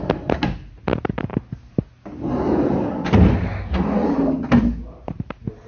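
Wooden vanity drawers being pulled open and pushed shut: a run of light clicks, then a sliding rumble along the runners, with a solid knock as a drawer stops about three seconds in and another about four and a half seconds in.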